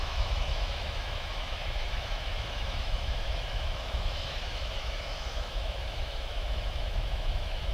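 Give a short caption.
Airbus A320-232's IAE V2500 turbofans running at low thrust as the airliner taxis and turns on the runway. A steady jet engine rumble and rush with a thin high whine over it.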